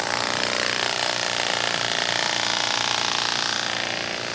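AeroVironment Nano Hummingbird's flapping-wing drive starting up as the robotic hummingbird lifts off: a dense mechanical buzz that starts suddenly and runs steadily, easing slightly near the end.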